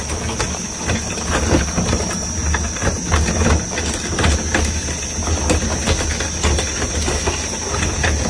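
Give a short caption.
Twin-shaft shredder's hooked steel cutter discs turning with a steady low motor hum, cracking and grinding a brick-like block into fragments, with irregular sharp cracks all through.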